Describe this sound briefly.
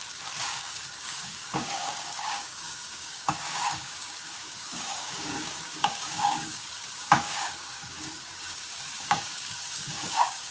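Wooden spatula stirring bread cubes, potato and onion in a non-stick frying pan.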